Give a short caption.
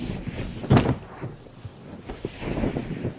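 Two people kissing and embracing: irregular breathing, soft lip sounds and clothes rustling.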